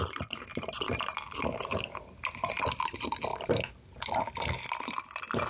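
A person drinking from a glass mug, miked close: a run of swallows and gulps with small wet clicks of the lips and throat, and one sharper click about three and a half seconds in.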